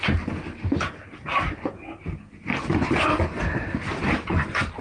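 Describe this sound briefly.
Two Staffordshire bull terriers play-wrestling at close range: dog breathing and panting mixed with many short, irregular scuffling sounds.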